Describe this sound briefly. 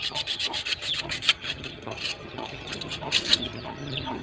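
Sandpaper rubbed back and forth along a thin iron rod in quick rasping strokes, sanding off dirt and rust to bring the bare iron up to a silver colour. Chickens cluck in the background.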